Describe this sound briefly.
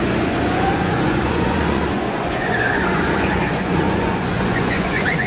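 Go-kart engine running with its pitch rising and falling, and short tyre squeals a few times.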